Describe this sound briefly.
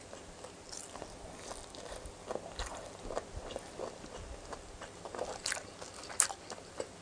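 Close-miked chewing and biting of rice, fish and raw leafy greens eaten by hand, with irregular crunches and clicks.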